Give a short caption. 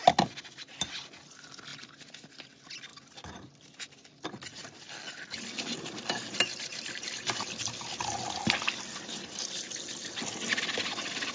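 Kitchen sounds in several short edited takes: water running and pouring, as from a tap into a sink.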